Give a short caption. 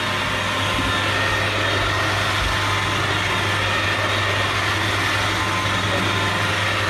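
iRobot Roomba 871 robot vacuum running steadily as it cleans a flat-woven rug, its suction motor and brushes making a constant hum.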